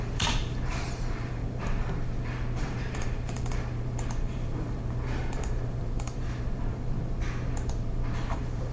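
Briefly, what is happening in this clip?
Computer keyboard keystrokes and mouse clicks, light and irregular, with two louder sharp clicks.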